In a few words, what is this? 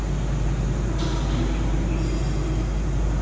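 chalk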